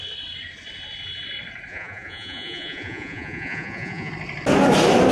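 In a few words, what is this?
ambience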